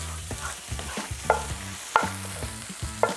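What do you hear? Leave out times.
Hot frying pan of artichoke hearts and bacon sizzling while a wooden spatula scrapes the food out onto a plate. About a dozen sharp knocks of the spatula against the pan come through it.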